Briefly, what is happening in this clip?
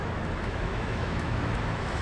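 Street traffic noise with a steady background hum.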